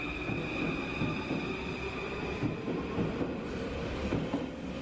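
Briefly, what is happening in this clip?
An MF 01 Paris Métro train pulling out of the platform and accelerating.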